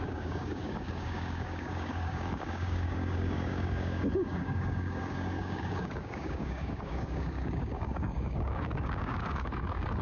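Motorcycle engine running steadily under way, with wind rushing over the microphone; the engine's low note drops a little about six seconds in.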